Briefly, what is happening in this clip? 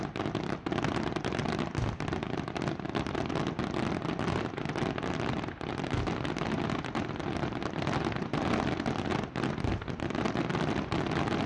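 Aerial firework shells bursting in a dense, unbroken barrage.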